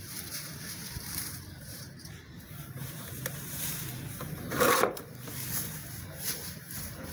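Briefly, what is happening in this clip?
Dry wood-wool (khus) cooler pad fibres rustling and crackling as hands spread and pat them out over a mesh on a metal frame, with a few sharper clicks.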